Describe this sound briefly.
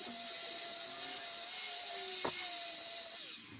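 Milwaukee cordless angle grinder running steadily with a high whine as its disc grinds the metal bracket of a caster wheel.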